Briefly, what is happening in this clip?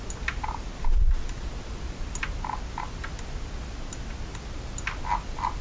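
Computer mouse buttons clicking lightly and irregularly, several clicks coming in quick pairs.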